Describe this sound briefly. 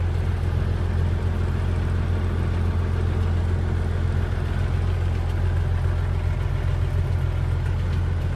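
Diesel engine of a White truck idling steadily, heard first from inside the cab.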